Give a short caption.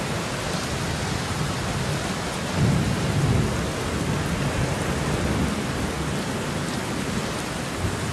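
Thunderstorm.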